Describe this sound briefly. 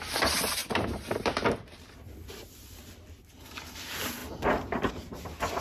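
Paper rustling and crinkling as thick sketchbook pages are turned and large loose sheets of artwork are handled, in irregular bursts with short pauses.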